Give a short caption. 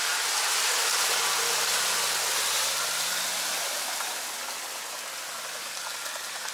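An off-road 4x4's engine running as it drives, against a continuous hiss of noise.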